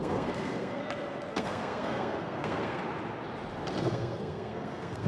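Skateboard grinding along a metal rail for about a second, a scraping ring that ends in a sharp clack as the board comes off; a few more board clacks follow.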